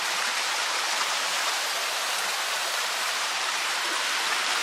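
A woodland stream running close by: a steady, even rush of water.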